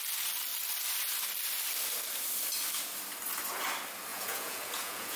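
Food sizzling in hot oil: a steady hiss, with a couple of faint knocks partway through.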